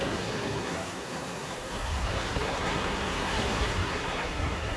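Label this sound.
waves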